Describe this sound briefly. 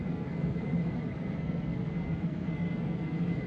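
Steady ventilation noise of an indoor shooting range: a low, even rumble with a faint high whistle held throughout.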